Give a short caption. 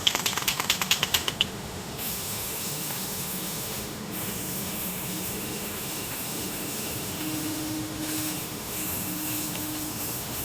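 Aerosol spray paint can hissing steadily as black paint is sprayed.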